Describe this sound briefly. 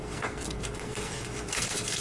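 A foil trading card pack wrapper being crinkled and torn open by hand.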